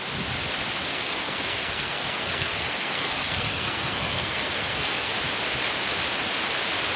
wind through aspens leafy1
recorded with Sony PCM-D50, Tascam DAP1 DAT with AT835 stereo mic, or Zoom H2